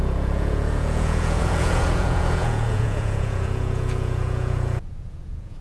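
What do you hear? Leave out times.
Motorcycle engine running at low riding speed, with wind rushing on the microphone.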